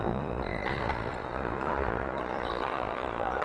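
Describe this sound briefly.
Badminton rackets striking shuttlecocks, a series of sharp, irregular hits, with short shoe squeaks on the wooden court. Voices murmur behind, all echoing in a large sports hall.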